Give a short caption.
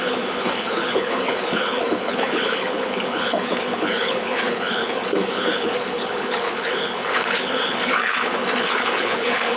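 Honey bees buzzing steadily around an opened hive, a colony stirred up during a nuc-to-hive transfer. A few short knocks break in.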